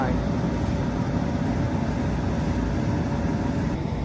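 Steady background noise of a large warehouse store: an even ventilation-type hum with a faint steady tone, unchanging throughout.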